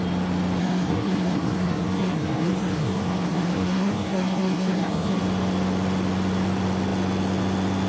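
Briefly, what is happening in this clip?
Large truck's engine running steadily at a constant pitch while driving.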